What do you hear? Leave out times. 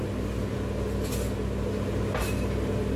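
Dishes and cutlery clinking as a plate is handled on a gas stove's metal grate.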